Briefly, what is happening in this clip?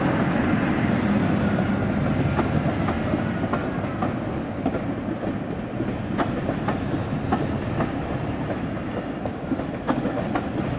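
Class 55 Deltic diesel locomotive hauling a passenger train, its engine growing louder as it approaches and passes.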